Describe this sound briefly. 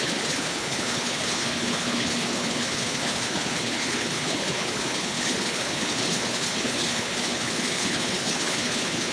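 Metropolis II kinetic sculpture running: many toy cars rolling along its metal tracks and conveyor lifts make a steady rushing noise, with a low motor hum that comes and goes.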